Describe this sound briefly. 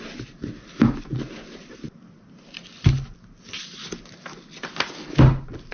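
Red Wing 3343 Blacksmith leather boot being handled while a cloth rubs conditioner into it: cloth rubbing and rustling on the leather and paper, with several sharp thunks as the boot is tipped and set down.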